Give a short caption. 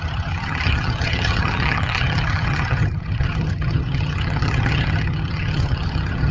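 Ford tractors' six-cylinder diesel engines working under load as they pull tillage implements across a field: a deep, steady engine drone that swells and eases several times as the tractors pass.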